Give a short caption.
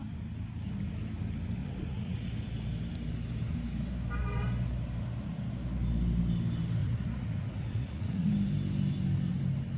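Open-air ambience of a football match: distant players' shouts over a steady low rumble.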